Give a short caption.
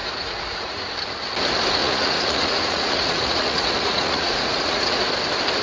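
Steady rushing noise of a truck driving in the rain on a wet highway: tyre spray and rain.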